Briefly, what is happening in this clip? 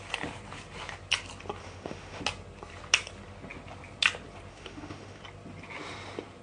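Close-up mouth sounds of a person biting and chewing fast food, with scattered sharp crunchy clicks.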